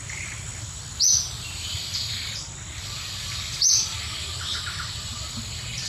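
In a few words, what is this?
bird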